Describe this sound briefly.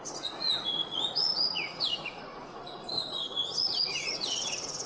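Oriental magpie-robin (kacer) singing.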